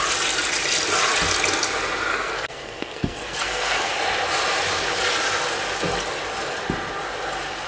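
Meat stock poured from a bowl into a pot of melted ogbono and palm oil: a steady splashing pour that stops suddenly about two and a half seconds in. Then a wooden spoon stirring the thick soup, with a few soft thuds.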